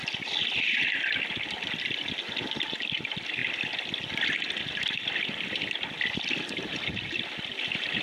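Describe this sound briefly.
Shallow sea water recorded underwater: a steady, crackling, trickling wash, dotted with many small clicks.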